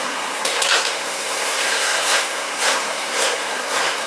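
Snacks deep-frying in a kadai of hot oil, a steady sizzle, with a few short scrapes and knocks as they are stirred.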